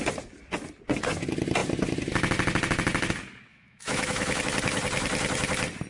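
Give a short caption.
Live fire from M16A4 service rifles and M240B belt-fed machine guns: after a low rumble.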